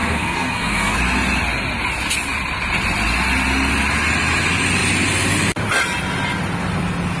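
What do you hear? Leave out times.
Diesel engines of wheel loaders running steadily, rising and falling in pitch as they push and scoop sand.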